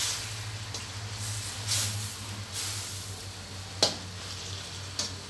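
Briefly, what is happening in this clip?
Water spinach sizzling in oil in a wok as a spatula stirs and scrapes it, with a few sharp clacks of the spatula against the wok.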